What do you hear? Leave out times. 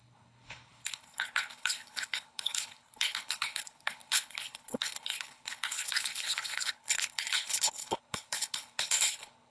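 Metal spoon stirring a wet chopped-tuna mixture in a ceramic bowl, clinking quickly and repeatedly against the bowl.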